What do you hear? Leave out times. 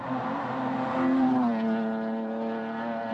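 Hill-climb race car engine running hard at high revs.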